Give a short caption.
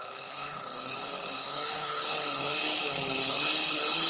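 OS .40 FP two-stroke glow engine with a Mac's header, running on a 40-inch RC Yak in flight.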